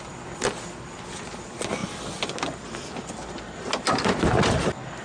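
A sharp click about half a second in, then a burst of cloth rustling and thumps about three and a half seconds in as a shirt is pulled off and flung.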